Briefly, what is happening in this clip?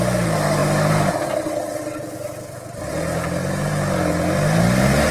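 Toyota Land Cruiser's engine revving up and down repeatedly as the four-wheel-drive works over a steep, rutted dirt track.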